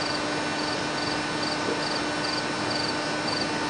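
A cricket chirping faintly and steadily: short high trilled chirps about twice a second over a low hiss.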